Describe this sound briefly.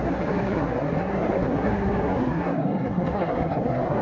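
Class 387 electric multiple unit running at speed, heard from inside the carriage: a steady running noise of wheels on rail.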